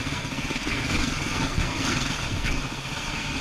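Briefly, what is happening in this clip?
Yamaha WR250R's single-cylinder four-stroke engine running as the dual-sport bike rides a dirt trail.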